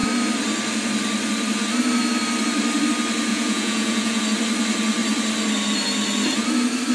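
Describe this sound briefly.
Cordless drill running steadily while boring a hole through wood, its motor pitch wavering slightly as the bit bites.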